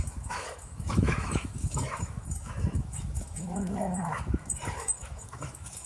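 A German Shorthaired Pointer and a Boxer play-fighting, giving off irregular rough dog growls and yips, with one longer held note about four seconds in.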